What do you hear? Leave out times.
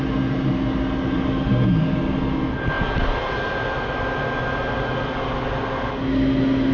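Bee vacuum motor running with a steady hum while it draws up honeybees from exposed comb.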